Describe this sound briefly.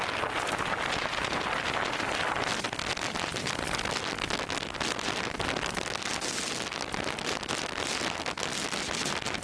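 Wind buffeting the microphone on a moving motorcycle.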